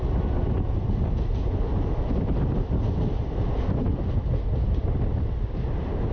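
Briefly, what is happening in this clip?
Kamban Express passenger coach rolling into a station, its wheels clattering over rail joints and points under a steady rumble.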